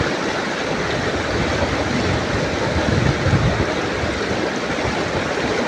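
River current rushing through choppy shallows, a steady wash of water, with a brief low rumble about three seconds in.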